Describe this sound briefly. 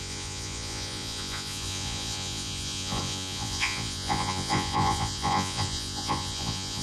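Butter sizzling steadily in a hot uncoated stainless steel frying pan.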